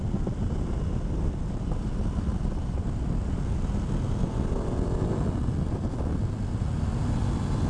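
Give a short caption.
2021 Aprilia Tuono 660's parallel-twin engine on its standard exhaust, pulling hard under acceleration.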